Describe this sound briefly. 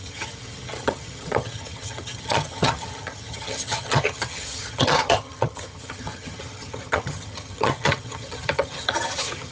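Hard plastic housing halves of a Black & Decker BV4000 leaf blower being handled and pressed together: irregular clicks, knocks and rattles.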